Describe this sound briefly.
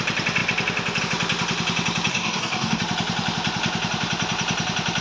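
Eicher 368 tractor's diesel engine idling steadily, slowly growing quieter, under a steady hiss of rain.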